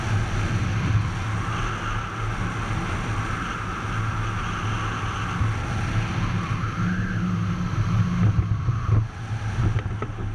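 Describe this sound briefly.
Stand-up jet ski engine running under throttle with water spraying and slapping against the hull.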